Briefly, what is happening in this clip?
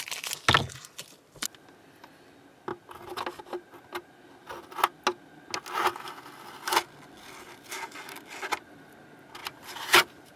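Masking tape being peeled off a plastic ship model with metal tweezers.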